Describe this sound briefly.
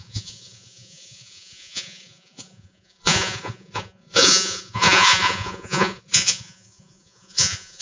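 Steel kitchen utensils clinking and scraping, with a steel ladle against steel pots and pans.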